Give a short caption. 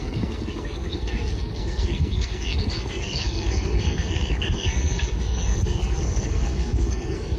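Birds chirping over an uneven low outdoor rumble with irregular thumps.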